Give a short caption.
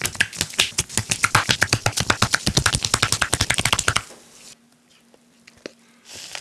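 Close-miked food-preparation and eating sounds from a breaded, deep-fried ham and cheese cutlet: handling, rustling, knocks on a wooden board and crisp crunching of the fried crust.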